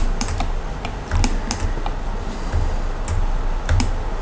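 Scattered, irregular clicks and taps of a computer mouse and keyboard, about a dozen in all, some with a soft low knock under them.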